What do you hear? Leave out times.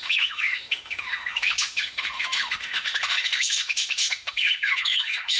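Several budgerigars chattering and warbling together, a fast, unbroken run of chirps, squawks and trills with only brief pauses.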